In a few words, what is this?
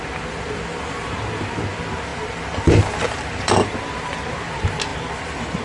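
handled parts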